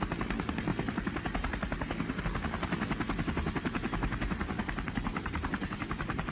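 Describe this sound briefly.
Helicopter rotor blades chopping steadily in a fast, even rhythm.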